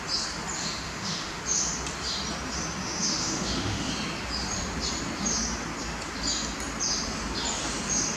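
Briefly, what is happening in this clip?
Small birds chirping: a steady stream of short, high chirps, many dropping in pitch, over a low background noise.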